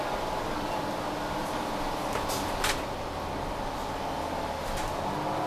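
New Flyer Xcelsior XD40 diesel transit bus heard from inside the cabin while under way. There is a steady engine and drivetrain hum with a few held tones, and several short sharp rattles or clicks, most of them in the second half.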